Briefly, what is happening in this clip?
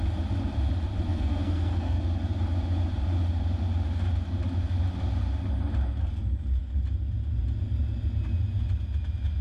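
Cessna 208B Grand Caravan's PT6A turboprop and propeller heard from the cockpit as a loud, steady low drone through the landing.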